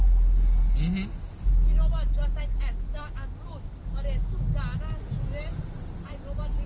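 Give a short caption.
Indistinct voices of people talking over a loud, very deep rumble.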